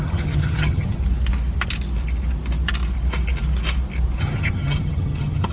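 Biting and chewing a fried chicken sandwich with crisp romaine lettuce: scattered sharp crunches and clicks of eating, over a steady low hum.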